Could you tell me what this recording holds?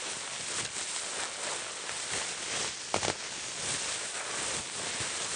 Sound effects > Objects / House appliances
A recording of bubble wrap being ripped, squashed, squeezed and popped. Recorded using Zoom F3. Rode NTG4. Dual Mono.
bubble-wrap, handled, popped, ripped, rustling, squashed, squeezed